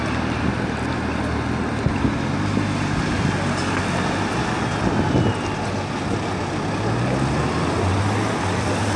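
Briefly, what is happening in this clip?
City street traffic: engines running low and vehicles driving past.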